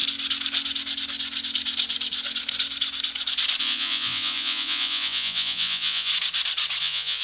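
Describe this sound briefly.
Sanding sponge rubbed in quick, continuous strokes over a 3D-printed plastic camera body, a steady scratchy hiss. The sanding is wearing the shiny layer-line surface of the print down to a matte finish.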